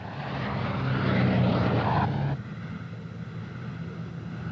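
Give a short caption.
Four-engine propeller drone of B-29 Superfortress bombers, from their Wright R-3350 radial engines, as the aircraft take off and pass low overhead.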